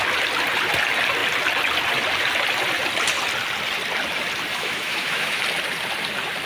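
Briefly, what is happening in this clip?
Shallow stream rushing steadily over stones.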